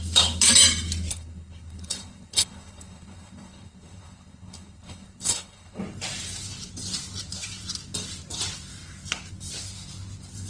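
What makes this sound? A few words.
hand mixing dough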